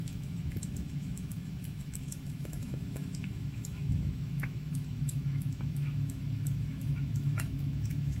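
Kitten suckling and licking at a plastic food dish: faint, quick little mouth clicks scattered throughout, over a low steady hum.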